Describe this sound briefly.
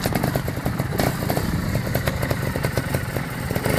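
Beta trials motorcycle engine revving in short bursts as the bike climbs over rocks.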